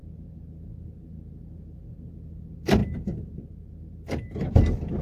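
Parked car's engine idling with a steady low hum. A sharp click about two and a half seconds in, then the driver's door latch clicking and the door knocking open about a second and a half later, after which more outside noise comes in.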